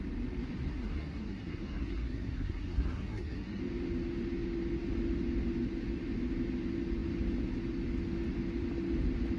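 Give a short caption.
Cabin noise inside a Boeing 787-8 airliner: a steady low rumble of the engines and airflow.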